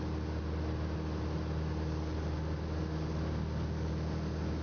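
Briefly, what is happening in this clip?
Piper PA-28 Warrior's four-cylinder Lycoming engine and propeller, heard inside the cabin.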